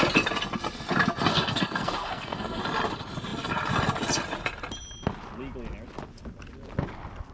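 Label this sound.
sled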